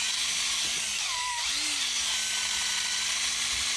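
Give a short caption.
DeWalt 20V MAX cordless drill spinning a wire wheel brush against a rusty steel stabilizer bar, stripping off rust, old paint and heavy deposits.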